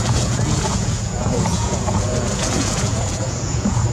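Outdoor ambience in undergrowth: a steady high insect drone with faint bird calls, and brief rustles of grass and leaves through the first three seconds as monkeys scuffle.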